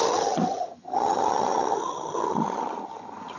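A man breathing hard through his nose close to the microphone, in snort-like breaths, after a shot on a small snooker table. A light knock of the balls comes about half a second in.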